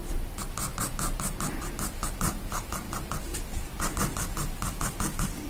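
Graphite pencil scratching on drawing paper in quick, short hatching strokes, about five a second, with a brief lull in the middle. The strokes lay in individual fur hairs.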